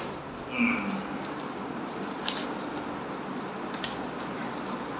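Plastic courier mailer being torn open by hand, with a short louder burst about a second in and a couple of sharp clicks later.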